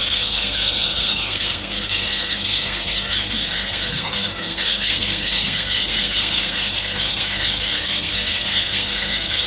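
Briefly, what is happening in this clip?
Steel blade of a Global kitchen knife scraping steadily across a sharpening stone as it is worked back and forth by hand.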